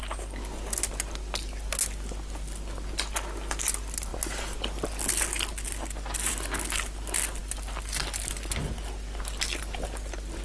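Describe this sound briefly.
Two people eating by hand close to the microphone: soft chewing and lip smacks with scattered small clicks and crinkles of fingers on the food and table covering. A steady low hum runs underneath.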